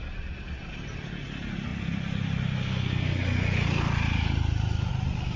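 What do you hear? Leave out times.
A motor vehicle passing on the road.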